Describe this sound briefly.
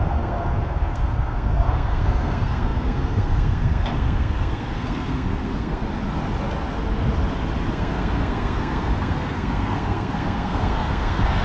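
Outdoor street ambience of traffic, with a low rumble of wind on the microphone.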